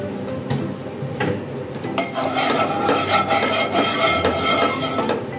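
A wooden spatula rubbing and scraping across the bottom of a nonstick pan, spreading a thin layer of warming oil. A couple of light taps come in the first second and a half, then about three seconds of steady scraping.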